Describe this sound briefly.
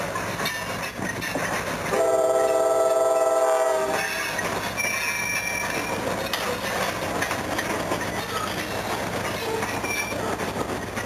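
CSX diesel freight train of tank cars rolling past, with steady wheel noise and clickety-clack over the rail joints.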